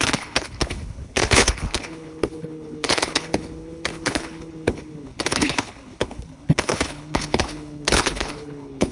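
Fireworks going off in rapid volleys of sharp bangs and crackles, some close together like a repeater firing. Twice a steady low hum runs under the bangs for about three seconds.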